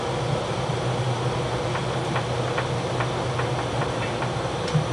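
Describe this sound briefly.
Steady running noise of a steam-turbine frigate's propulsion plant machinery, heard in the engine room: an even roar with a constant low hum.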